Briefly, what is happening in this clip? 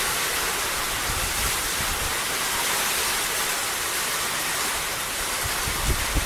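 Steady heavy rain falling on grass and wet ground, an even hiss.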